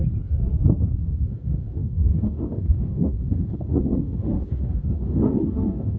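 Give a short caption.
Wind buffeting the microphone, heavy and gusty in the low end, with indistinct voices of people talking.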